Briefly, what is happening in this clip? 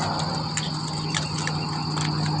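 Night outdoor ambience: a steady high insect trill over a steady low drone, with scattered small clicks and crunches from young raccoons chewing dried corn kernels.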